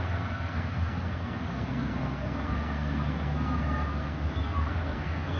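Outdoor park ambience: a steady low rumble with faint, brief high calls in the distance.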